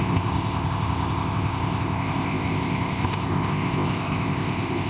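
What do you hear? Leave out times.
Mini crawler excavator's small diesel engine running steadily as the machine tracks and works, with a few short knocks.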